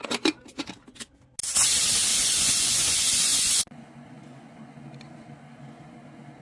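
A few sharp clinks, then a loud steady hiss of steam from an aluminium pressure cooker lasting about two seconds and cutting off suddenly, followed by a faint low hum.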